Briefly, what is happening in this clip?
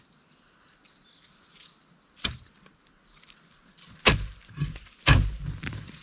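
Chopping with a blade on wood.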